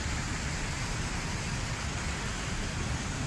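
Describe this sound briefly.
Steady rushing of a mountain stream flowing over rocks, with a choppy low rumble on the microphone.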